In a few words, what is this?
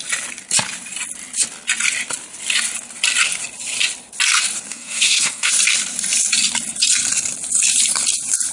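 snow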